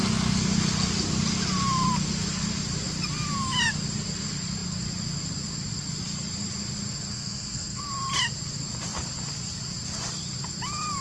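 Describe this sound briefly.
Outdoor ambience of insects droning steadily at two high pitches.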